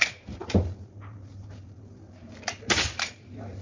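Pneumatic staple gun firing staples into a wooden sofa frame to fasten grey upholstery fabric: a few sharp clacks in the first second and another quick group around three seconds in.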